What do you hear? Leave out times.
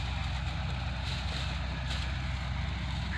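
Tractor diesel engine idling steadily, with a few faint short chirps over it.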